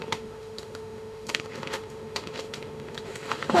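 Plastic snack wrappers crinkling in short, scattered crackles as individually wrapped wafers are handled, over a faint steady hum.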